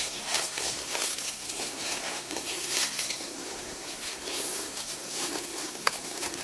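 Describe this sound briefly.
Small pointed hand tool scraping and prying at dry, crumbly soil, with irregular little scratches and clicks as clods break loose and grains of dirt patter down, while digging out a ginseng root.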